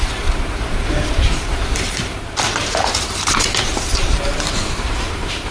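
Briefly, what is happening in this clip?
Paper sachets and a printed card rustling and crinkling as they are handled, in short scattered bursts over a steady low rumble.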